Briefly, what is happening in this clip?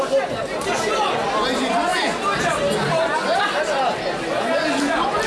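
Crowd of boxing spectators talking and calling out over one another, a steady babble of many voices.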